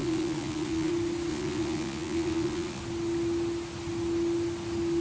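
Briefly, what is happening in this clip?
Singing bowls ringing.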